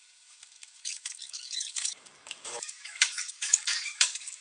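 Scattered light metallic clicks and clinks of a connecting rod, its cap and bearing shells being handled, starting about a second in after a near-silent moment.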